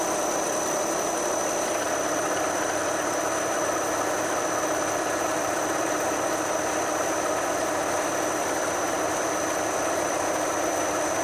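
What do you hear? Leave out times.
Milling machine running with a spiral end mill cutting into a clamped steel bar: a steady machining drone with a constant high whine over it.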